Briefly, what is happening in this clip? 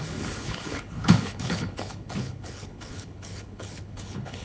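Paintbrush bristles stroking paint along a wall edge in short, irregular scratchy strokes.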